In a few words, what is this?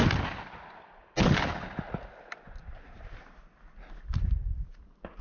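shotgun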